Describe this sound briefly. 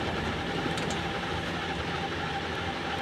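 Steady mechanical hum and rumble with a constant mid-pitched tone running underneath.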